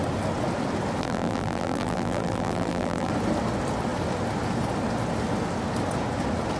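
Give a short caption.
Steady rain falling on leaves.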